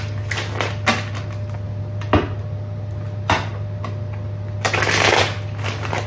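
A tarot card deck being shuffled by hand: irregular clicks and rustles of cards slapping and sliding together, with a longer rush of cards about five seconds in. A steady low hum runs underneath.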